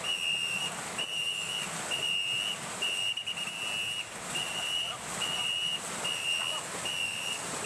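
A pacing whistle blowing short, evenly spaced blasts at one high pitch, about three every two seconds, setting the stroke rate for a ngo-boat crew paddling hard. Under it runs the steady churning splash of many paddles striking the water together.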